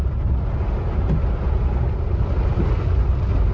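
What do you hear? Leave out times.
Steady rumble inside a Maruti Suzuki WagonR's cabin as it wades through deep floodwater in heavy rain: the engine, rain on the glass and water washing around the car blend into one even noise.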